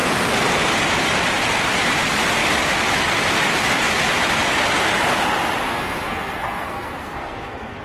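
E7 series Shinkansen bullet train passing through the station at high speed: a loud, steady rush of noise that holds for about six seconds, then fades away as the train leaves.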